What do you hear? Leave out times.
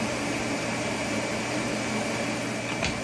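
Two sharp metallic knocks from a hand-operated fly press as its ram comes down on a red-hot part held in tongs.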